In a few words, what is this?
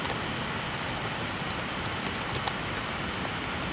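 computer clicks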